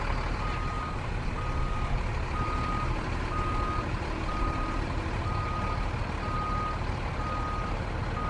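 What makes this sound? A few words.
backup alarm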